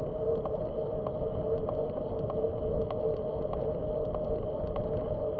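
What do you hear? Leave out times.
Riding noise of a bicycle on asphalt: a steady hum of tyres and wind.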